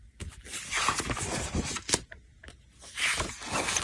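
Paper pages of a disc-bound planner being turned: a faint rustling and swishing in two stretches, with a few light clicks.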